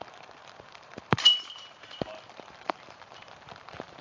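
A disc golf putt striking the chains of a metal basket: one sharp clash about a second in, then a metallic ringing that dies away over about a second. Rain patters with light ticks throughout.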